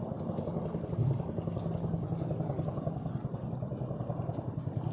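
A small engine running steadily as a low hum, under the constant splashing of a mass of catfish thrashing in shallow muddy water.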